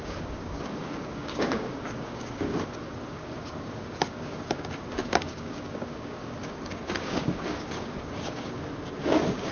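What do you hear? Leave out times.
Pliers clicking and tapping against a metal kiss-lock purse frame as its ends are crimped onto the fabric bag.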